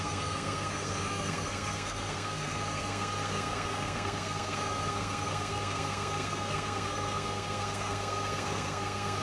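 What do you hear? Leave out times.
Colchester metal lathe running steadily: a loud hum with a steady high whine from its drive.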